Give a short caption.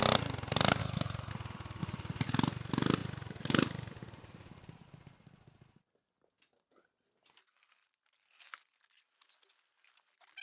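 Off-road go-kart's engine running hard as the kart drives off, with several sharp cracks over the engine noise, fading as it moves away.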